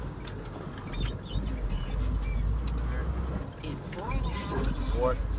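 Cab noise of a six-speed manual straight truck under way: the engine's steady low rumble, with two short rising whines near the end.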